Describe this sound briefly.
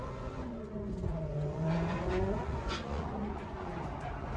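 A car engine heard from inside the cabin, revving hard on a circuit.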